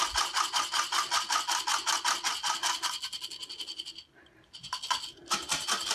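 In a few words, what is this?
shaken jar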